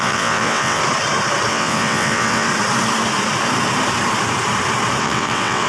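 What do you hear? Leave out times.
Large diesel buses idling nearby, a steady engine rumble with no break.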